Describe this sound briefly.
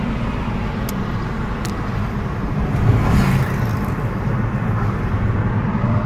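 Car driving, heard from inside the cabin: a steady low hum of engine and road noise, with three louder thumps along the way.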